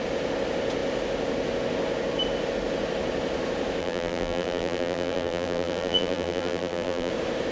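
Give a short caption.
Haas EC-400 horizontal machining center running with its X axis traversing.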